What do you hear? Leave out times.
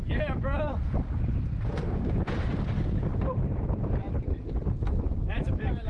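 Wind buffeting the microphone over the rush of rough seas around a small boat, with a few knocks on the deck.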